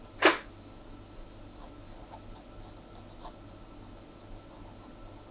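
Pencil drawing light lines on paper: a few faint scratchy strokes, the clearest about half a second in.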